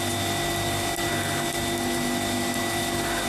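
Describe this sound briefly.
Metal knitting needles giving faint, irregular clicks as a row of stitches is purled, over a steady electrical hum.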